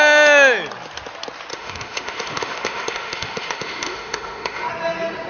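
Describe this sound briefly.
A badminton jump smash.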